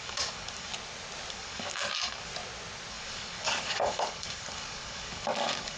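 Scattered light knocks and clicks, about five spread over several seconds, with the loudest about three and a half seconds in. They come from a paddle, a tool and a divider board knocking and scraping in a lined loaf soap mold while thick hot-process soap is packed in.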